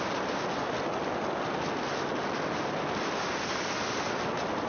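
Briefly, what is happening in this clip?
Steady wind noise on the microphone of a camera riding on a moving motorbike.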